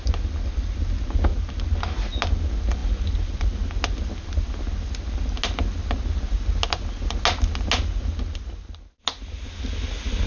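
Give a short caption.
Split firewood burning in a brick Russian stove: scattered sharp crackles and pops over a steady low rumble.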